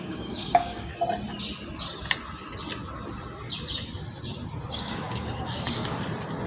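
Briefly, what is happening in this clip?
Small birds chirping in short, high calls repeated all through.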